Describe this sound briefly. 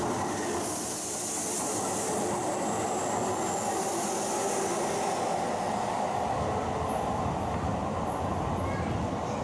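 Keikyu 600 series electric train running past close by along a station platform: steady wheel-on-rail running noise.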